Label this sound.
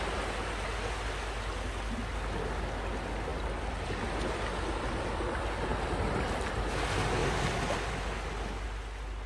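surf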